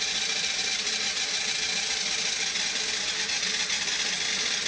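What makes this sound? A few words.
outboard motor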